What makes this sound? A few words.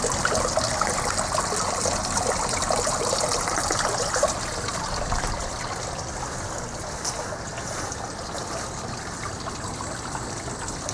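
fountain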